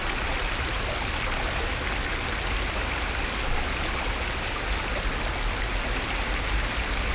Givet, Quai de la Houille
Givet, France